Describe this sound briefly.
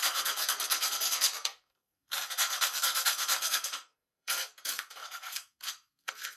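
Hand sanding with folded 80-grit sandpaper, scuffing the surface of a plastic model-airplane gear pod to give filler something to grip.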